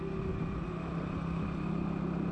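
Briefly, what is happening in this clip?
Small motorcycle engine running steadily at cruising speed, heard from the rider's seat with wind and road noise. The engine's pitch holds nearly level, with a few small shifts.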